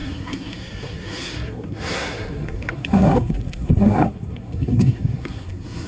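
Fishing gear handled on a plastic sit-on-top kayak: a few short dull knocks and rustles, the loudest about two and a half seconds in, over steady wind and water noise.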